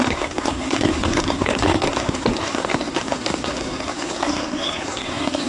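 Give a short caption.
Raindrops pattering on a fishing umbrella's canopy.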